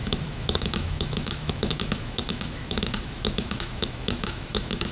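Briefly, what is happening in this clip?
Long fingernails tapping fast and unevenly on the lenses of a diving mask worn on the face, a dense run of light clicks.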